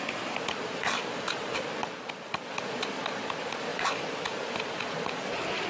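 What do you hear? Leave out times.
Shallow stream rushing over rock, a steady hiss of water.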